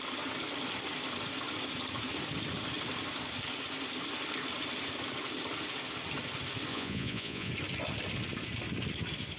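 Steady rain, with rainwater gushing from a roof spout into a plastic water tank. About seven seconds in the pouring gives way to rain falling on and around a roof gutter, and the sound grows louder with a low rumble near the end.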